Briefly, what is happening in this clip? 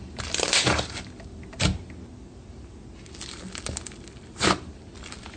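Thick cloud cream slime with green clay mixed in being stretched, folded and pressed by hand, giving soft tearing and crinkling sounds with irregular sharp pops.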